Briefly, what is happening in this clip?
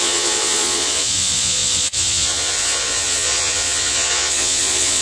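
Belt grinder running with a steel cleaver blank, forged from a bearing, held against the abrasive belt: a steady, loud hiss of belt on steel.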